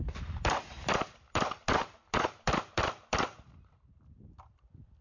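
Typhoon F12 box-fed semi-automatic 12-gauge shotgun firing eight shots in quick succession, a little under half a second apart, over about three seconds.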